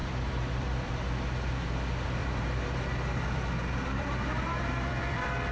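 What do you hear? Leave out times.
Heavy machinery at night construction work running with a steady low drone.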